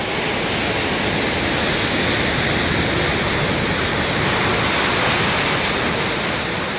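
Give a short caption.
Ocean surf.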